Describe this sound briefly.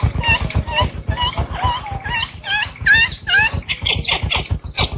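Baby macaque giving many short, high-pitched squeaks and whimpering cries in scattered runs.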